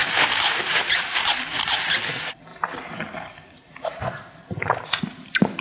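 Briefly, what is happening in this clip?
Drink being sucked up through a straw from an iced drink cup.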